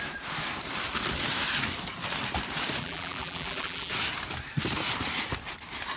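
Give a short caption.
Plastic trash bags, cardboard boxes and crumpled paper rustling and crinkling as hands rummage through them, with a few sharp knocks as boxes are shifted.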